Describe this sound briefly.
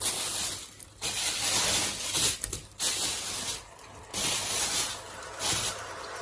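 Plastic bag crinkling and rustling in short, irregular bursts as it is handled.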